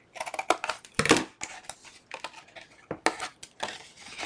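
Scissors snipping through thick cardstock in several short, separate cuts, notching the corners of a scored box blank, with the paper rustling as it is handled.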